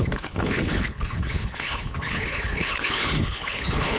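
Remote-control drift car driving over a concrete floor, heard from on board: a rough rattling rumble with a whining pitch that rises and falls.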